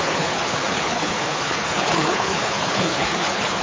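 Fast water rushing and churning white along a concrete edge, a steady, even rush.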